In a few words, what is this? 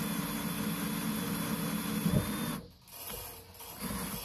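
electric drill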